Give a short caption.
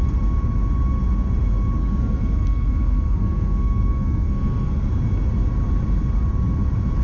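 Boeing 737 MAX 8's CFM LEAP-1B turbofan engines spooling up to take-off thrust, heard from inside the cabin.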